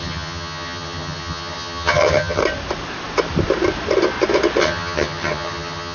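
A kitten licking and nibbling at a plastic food container lid: a quick run of small clicks and taps of tongue and teeth on the plastic, starting about two seconds in and lasting some three seconds.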